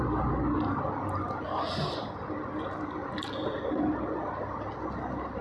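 Close-up eating sounds: wet chewing and mouth smacks as a mouthful of rice and smashed fried chicken is eaten by hand, with a couple of sharp clicks a little past halfway.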